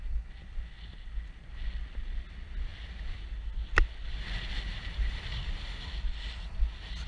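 Wind buffeting the microphone of a camera carried on a running horse, an uneven low rumble with hiss. One sharp click comes about three and a half seconds in.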